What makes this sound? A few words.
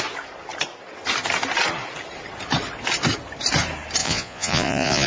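branches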